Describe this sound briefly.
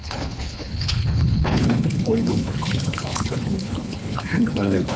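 Indistinct voices of people talking over a steady low rumble.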